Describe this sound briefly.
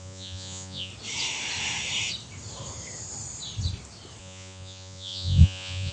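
Small birds chirping.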